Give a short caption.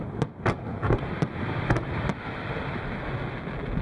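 Aerial firework shells bursting in a fast, irregular run of sharp bangs over a steady hiss.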